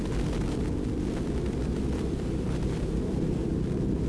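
Wind buffeting the microphone: a steady low rumble with no distinct events.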